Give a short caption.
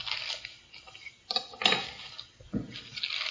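Wooden rolling pin rolling pie dough under a sheet of parchment paper.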